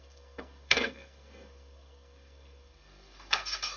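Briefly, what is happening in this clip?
Metal spoon stirring and clinking against the inside of a stainless steel pot of warm agar jelly liquid.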